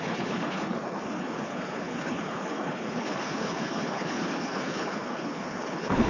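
Steady rushing of a whitewater river. A short human vocal sound comes in near the end.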